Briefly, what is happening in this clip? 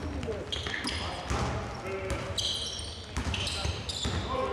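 Basketball game sounds in a large, echoing sports hall: a basketball bouncing on the wooden court, sneakers squeaking, and players' indistinct voices and calls.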